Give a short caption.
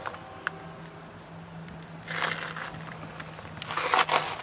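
Close handling noises.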